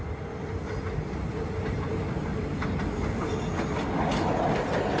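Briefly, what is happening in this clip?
R188 subway train on the 7 line running through the station on the express track without stopping, with a steady whine as it approaches.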